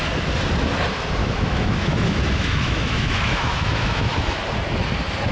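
Wind buffeting the microphone as a steady low rumble, with the wash of sea surf behind it.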